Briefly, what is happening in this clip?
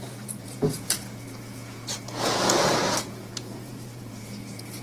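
Light handling sounds of crafting materials on a table: a few soft clicks.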